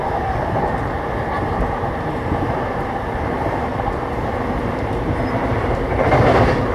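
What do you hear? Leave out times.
JR East E233-7000 series electric train (motor car MoHa E233-7207) running along the line, heard from inside the car: a steady rumble of wheels on rail with loud air-conditioning noise.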